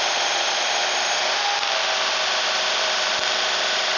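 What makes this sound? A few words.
belt sander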